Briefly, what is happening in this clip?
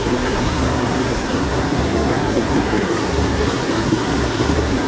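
Small mountain stream rushing steadily over rocks.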